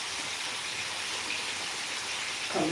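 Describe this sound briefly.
Fish frying in hot oil in a pan: a steady sizzle.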